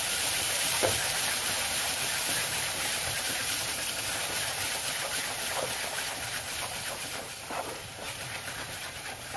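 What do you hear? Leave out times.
Onion-tomato masala sizzling as it fries in mustard oil in a kadhai, with scattered spits and pops.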